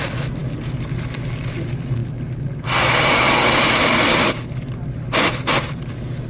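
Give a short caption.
A paper bag crinkling and rubbing close against the microphone. Irregular rustling comes first.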